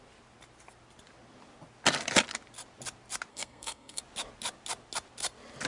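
Tape being pulled off a roll: one loud rip, then a run of sharp crackles about four a second as more is peeled off in short pulls.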